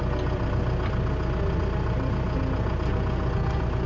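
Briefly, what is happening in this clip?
TYM tractor's diesel engine idling steadily.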